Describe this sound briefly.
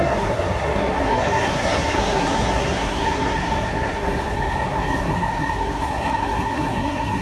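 Kawasaki Heavy Industries C151 MRT trains in an underground station behind platform screen doors.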